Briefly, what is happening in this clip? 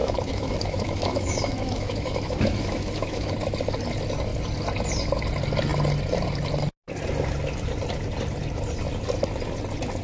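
Water trickling and running steadily through the PVC pipe channels of a hydroponic lettuce system.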